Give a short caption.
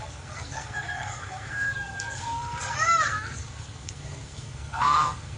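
A rooster crowing.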